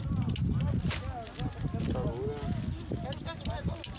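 People talking in the background, with a few scattered sharp clicks.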